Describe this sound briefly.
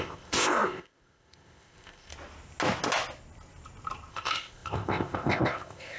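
Irregular metal clanks and knocks as tools and parts are handled on a steel workbench during the teardown of an air compressor pump's crankcase.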